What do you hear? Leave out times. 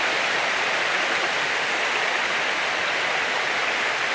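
Shallow brook flowing over rocks, a steady rush of running water.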